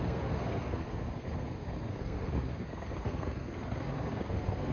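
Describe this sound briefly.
Morantz M-115 ultrasonic cleaning tank running: a steady, loud hiss of cavitation in the cleaning solution.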